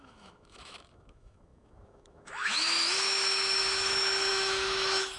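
Electric ducted fan of a radio-controlled jet spooling up quickly to full throttle about two seconds in, a loud steady high whine, for launch. The whine drops away sharply a little after four and a half seconds in as the jet leaves.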